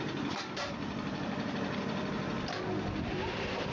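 Metal knocks as a perforated steel basket of cut potato strips is set into a centrifuge, then the centrifuge's motor starts and runs with a low hum, spinning the basket.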